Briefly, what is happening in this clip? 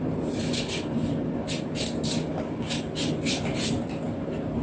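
Small knife slicing a peeled banana held in the hand: a run of faint, irregular clicks as the slices are cut, over a steady low hum.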